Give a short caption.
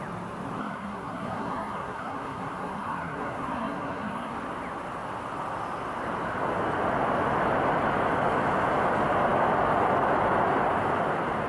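Road traffic heard from above: slow-moving cars with a steady hum of engines and tyres.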